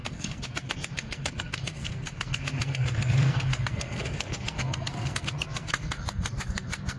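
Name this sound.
engine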